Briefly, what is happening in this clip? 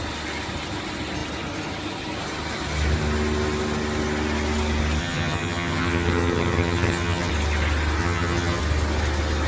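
Agie Gold 3 CNC wire EDM machine running.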